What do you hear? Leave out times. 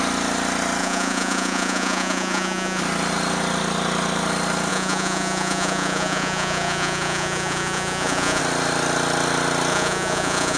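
Honda GCV190 single-cylinder engine of a gas pressure washer running steadily under load, with the hiss of high-pressure water spraying through a surface cleaner on concrete.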